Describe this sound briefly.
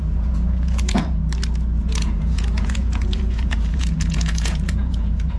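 Plastic sachet crinkling as it is handled and squeezed out.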